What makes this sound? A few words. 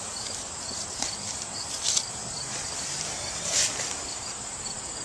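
insects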